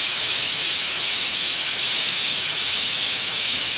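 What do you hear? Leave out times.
Rotary glass-bottle beer filling machine running.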